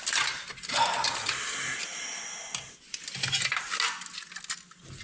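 Small metal and plastic parts of a truck headlight assembly clicking and clinking as its adjuster and spring are worked apart by hand, with a stretch of scraping about a second in.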